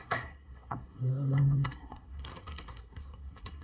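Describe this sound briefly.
Scattered sharp plastic clicks and taps as the hard plastic underside and wheel parts of an iRobot Roomba 650 robot vacuum are handled and pried at with a screwdriver.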